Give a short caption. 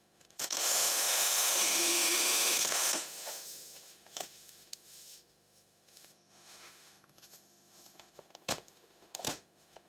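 Polaroid One Step Close Up instant camera taking a picture: a shutter click.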